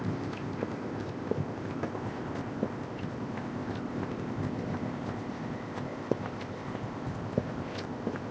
small urban residential road. Surrounded by gardens and houses. Condell road traffic noise in a distance. Garden birds. Car.